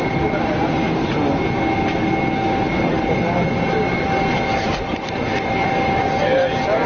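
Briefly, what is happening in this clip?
Steady airliner cabin noise: a dense hum with a couple of steady tones running through it.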